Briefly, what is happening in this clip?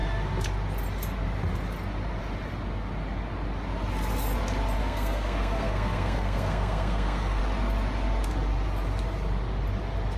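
Steady low rumble and hum inside a Sydney Trains Tangara electric train car, with a faint steady whine and a few light clicks and rattles.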